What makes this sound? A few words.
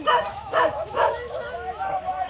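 dog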